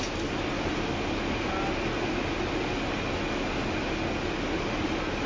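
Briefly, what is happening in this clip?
Cummins ISL straight-six diesel engine and drivetrain of a 2011 NABI 416.15 transit bus, heard from the rear seats: a steady, loud drone, with a few brief rattles.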